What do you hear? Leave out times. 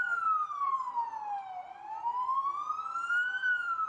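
Emergency vehicle sirens.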